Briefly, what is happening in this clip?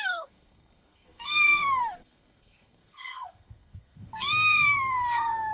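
Kitten meowing.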